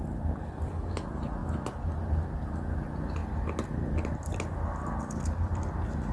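Kittens crunching dry kibble, with irregular small crunches and clicks over a low steady hum.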